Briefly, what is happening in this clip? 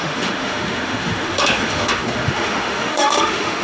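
Steady rush of a flowing river, with a few sharp knocks.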